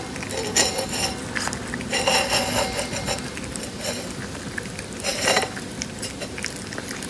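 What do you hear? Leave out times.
A puppy chewing lychee from a stainless steel bowl: faint, irregular chewing and mouth sounds with occasional light clicks against the metal bowl.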